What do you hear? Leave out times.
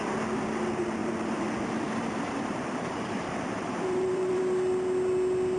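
Rubber-tyred Paris Métro line 4 train pulling into the station and slowing to a stop: a steady rushing rumble that swells as it arrives.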